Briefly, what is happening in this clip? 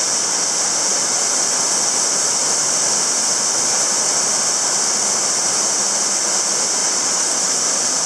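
Small waterfall splashing into a rocky pool, with creek water running over the rocks: a steady rushing sound, brightest in its high hiss.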